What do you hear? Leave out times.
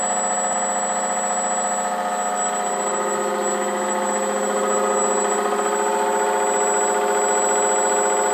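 The electric motor and propeller of an FMS Me 109 RC model running steadily on the bench, a continuous whine made of several held tones.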